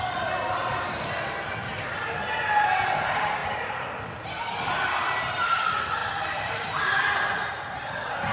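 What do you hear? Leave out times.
A basketball bouncing on a hardwood gym floor with players' quick footfalls, under continuous chatter and shouting from spectators and players, all echoing in a large gym.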